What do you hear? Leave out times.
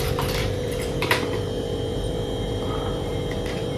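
A few faint clicks and light taps of small fountain-pen parts being handled and fitted together.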